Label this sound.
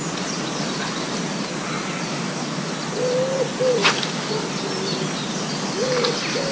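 pigeon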